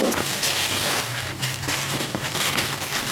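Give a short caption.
Hands rummaging through foam packing peanuts in a cardboard box: a continuous rustling and crunching with many small clicks.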